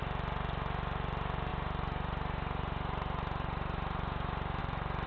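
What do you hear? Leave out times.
Small flathead engine of a cheap Chinese gas pressure washer running steadily at constant speed while its wand sprays water onto concrete. Its owner says the engine doesn't run great.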